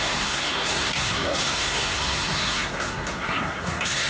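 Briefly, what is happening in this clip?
Drill press drilling through a steel tube frame.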